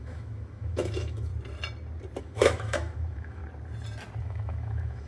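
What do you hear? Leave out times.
Stainless steel plate and kitchen utensils clinking and scraping as chopped almonds are gathered by hand: a few scattered knocks and clinks.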